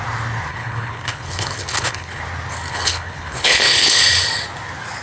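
Carving knife slicing shavings off a small piece of alder wood held in the hand. There are a few faint scraping cuts, then one longer, louder cut about four seconds in, and a sharp click near the end.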